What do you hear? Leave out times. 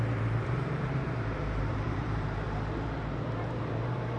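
Steady low engine drone that shifts slightly in pitch, over a general hum of outdoor background noise.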